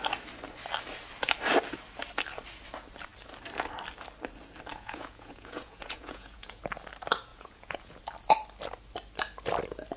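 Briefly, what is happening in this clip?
Close-up eating sounds: a person biting and chewing a crusty, sugar-coated braided bread, with many small irregular crunches and wet mouth noises.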